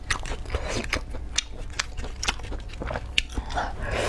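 A person biting and chewing crunchy food close to the microphone, with sharp crunches about three or four times a second.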